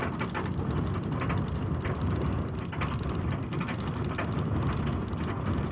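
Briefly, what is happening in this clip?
Loud rush of wind and road noise from a moving vehicle, with wind buffeting the microphone in irregular gusts and a deep rumble.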